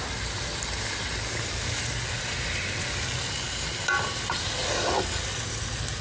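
Marinated beef sizzling in hot oil with fried onions and whole spices in a large metal pot as it is stirred with a wooden spatula, the start of searing the meat (kosha). About three and a half seconds in, two sharp knocks of the spatula against the pot.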